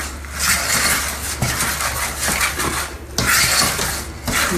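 Rubber spatula stirring a thick praline mixture of sugar syrup and pecans in a saucepan, scraping around the pot in repeated strokes.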